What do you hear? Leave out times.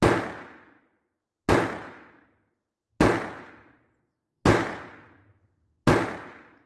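Taurus PT-22 .22 LR pistol firing MAXX Tech standard-velocity round-nose cartridges.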